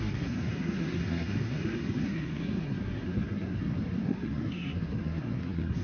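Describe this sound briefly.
Diesel engines of hydraulic excavators and a loaded articulated dump truck working, a steady low rumble.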